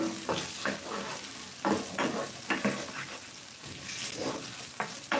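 Diced potatoes sizzling in oil in a frying pan while a wooden spatula stirs them, with irregular knocks and scrapes of the spatula against the pan.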